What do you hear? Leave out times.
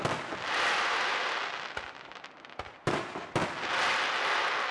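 Aerial firework shells bursting in a professional display.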